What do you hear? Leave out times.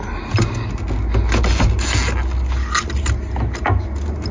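Hands working on a two-stroke engine top end: scattered clicks, taps and light metallic and plastic rattles as wiring connectors and parts around the injector rail and spark plug hole are handled.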